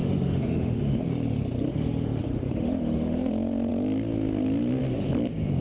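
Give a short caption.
Motocross bike engine heard from on board, revving up and falling off again and again as it is ridden around a dirt track.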